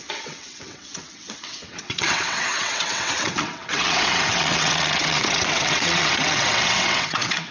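Automatic Velcro-attaching sewing machine starting up about one and a half seconds in and stitching at high speed, with a low steady motor hum under the stitching noise. It pauses briefly, runs steadily again, and stops near the end, with a few clicks around the start and stop.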